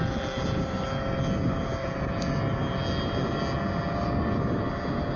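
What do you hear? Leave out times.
Radio-controlled offshore powerboat running flat out across the water, its motor a steady high whine.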